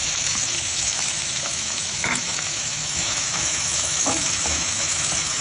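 Chopped onions and green chillies sizzling in hot oil in a pan: a steady frying hiss, with a few light taps and scrapes of a wooden spatula stirring them.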